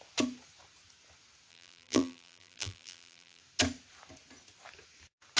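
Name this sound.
machete chopping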